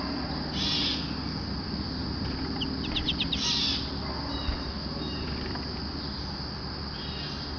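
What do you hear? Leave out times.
Small songbirds giving scattered short chirps.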